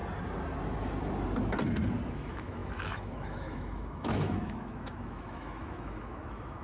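Car door on a 1957 MGA roadster shutting with one sharp thud about four seconds in, after a few lighter knocks around one and a half seconds in, over a steady low rumble.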